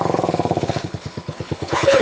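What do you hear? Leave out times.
Suzuki DR-Z400's single-cylinder four-stroke engine under way on a dirt trail, revving up and falling back with the throttle.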